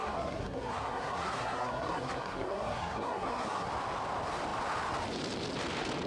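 Wind buffeting the camera microphone: a steady, loud rumble with no pitch to it.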